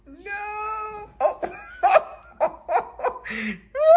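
A person laughing in short repeated bursts, after a steady high voice-like note held for about a second near the start.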